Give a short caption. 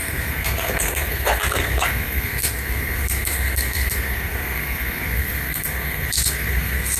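Irregular small metal clicks and light taps from an Allen key turning the bar-mount bolt of an electric pole saw and its loose saw chain being handled.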